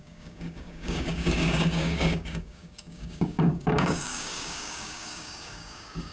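Harnds Beak folding knife slicing through thick denim with a rasping, rubbing sound, then two sharp knocks on the wooden table a little after three seconds in, followed by a sound that fades away over about two seconds.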